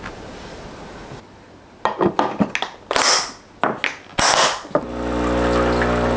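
Several sharp clatters and scrapes of kitchen things being handled, then a steady electric hum of an appliance that switches on about four and a half seconds in and holds an even pitch.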